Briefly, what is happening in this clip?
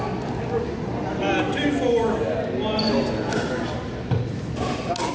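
Pickleball rally: sharp pocks of paddles hitting the plastic ball and the ball bouncing on a hardwood gym floor, echoing in the large hall, with short sneaker squeaks.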